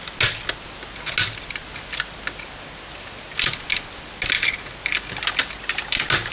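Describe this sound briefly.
Irregular clicks and light clatter of plastic snap-together circuit pieces and alligator-clip leads being handled, snapped and clipped onto a circuit board, a few louder snaps among many small taps.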